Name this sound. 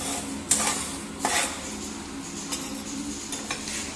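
spoon and pan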